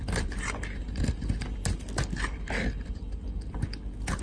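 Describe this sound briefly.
Dry bar soap being cut with a flat razor blade and broken by hand: irregular crisp cracks and crunches as brittle flakes and chunks split off, sometimes in quick clusters.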